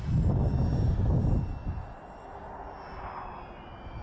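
Twin electric motors and propellers of an RC Grumman HU-16 Albatross flying boat, an Avios foam model, whining steadily as it flies overhead, the pitch sliding down near the end. A loud low rumble fills the first two seconds.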